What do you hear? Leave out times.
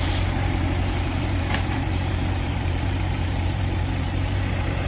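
Tractor-driven paddy thresher running: the tractor's diesel engine drones steadily under load, turning the thresher through a shaft from its pulley.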